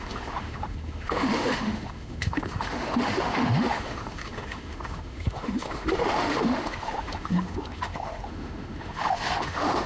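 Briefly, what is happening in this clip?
Shallow water splashing and sloshing in irregular bursts as hands and legs work through a nearly drained stream pool.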